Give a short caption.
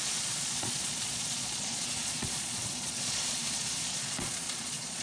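Rump steak frying in hot oil in an iron pan, a steady high sizzle, with a few sharp clicks along the way.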